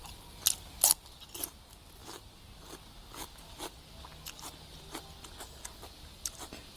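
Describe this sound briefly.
Close-miked eating: crisp crunches and chewing of food.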